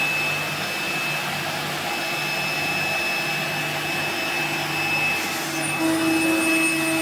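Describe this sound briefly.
CNC router running with its spindle motor whining steadily and a dust-extraction vacuum going, the cutter routing a wooden sheet.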